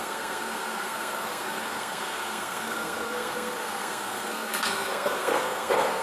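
Welding arc on a steel pipe joint during the cap pass: a steady hum and hiss, turning to an irregular, louder crackle about four and a half seconds in.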